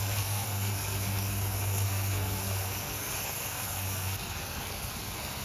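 A steady low motor hum that cuts off about four and a half seconds in, followed by a short knock near the end.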